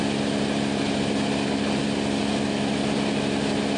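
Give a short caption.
A boat's engine running steadily with a loud, even hum, over a constant rushing hiss of water spray.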